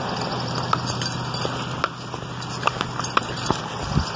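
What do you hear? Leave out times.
Footsteps on a concrete sidewalk during a dog walk.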